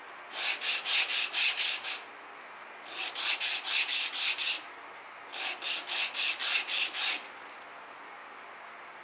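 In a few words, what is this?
hand sanding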